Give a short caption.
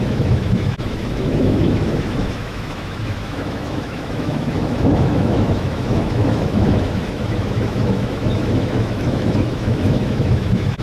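Steady rain hitting a window pane.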